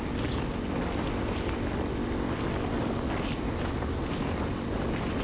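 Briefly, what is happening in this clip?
Yamaha WR250R's single-cylinder four-stroke engine running at steady cruising revs, under heavy wind noise on the microphone.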